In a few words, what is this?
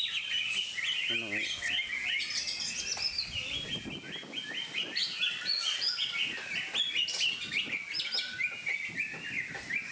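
songbird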